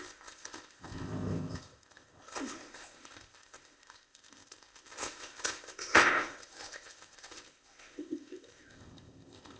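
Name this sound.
plastic bag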